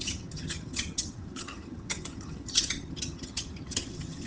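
Crackling plastic and foil with irregular sharp clicks as gum pellets are handled and pressed out of a chewing-gum blister pack.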